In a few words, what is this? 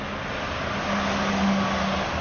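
jet airliner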